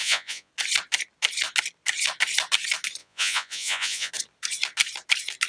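A deck of tarot cards being shuffled by hand: quick papery flicks of cards, about five a second, in runs broken by brief pauses.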